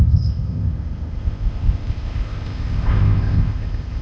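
Wind buffeting a body-mounted action camera's microphone as a bike rides through city traffic, a steady heavy low rumble with traffic noise under it. There is a brief high squeak about half a second in and a short pitched sound about three seconds in.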